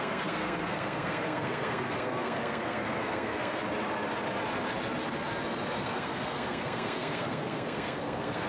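Aeroplane passing overhead: a steady, loud noise with a faint high whistle drifting through the middle.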